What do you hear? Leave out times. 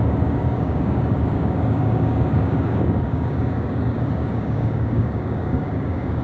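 Boat engine running steadily, a constant low drone that does not change.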